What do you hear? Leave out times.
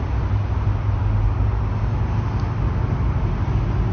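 Steady roar of dense multi-lane expressway traffic, the low rumble of car engines and tyres on the road.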